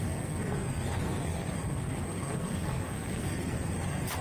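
Steady low rumble of a river's ambience, water moving around a bamboo raft, with one sharp click near the end.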